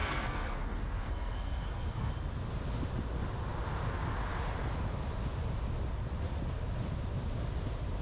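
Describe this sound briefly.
Car driving through town traffic: a steady low rumble of road and wind noise.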